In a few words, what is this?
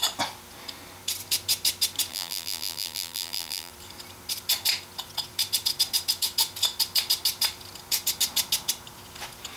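wire brush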